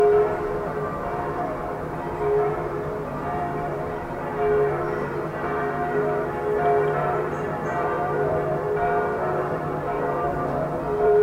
TASCAM DR-100mkII with integrated Mics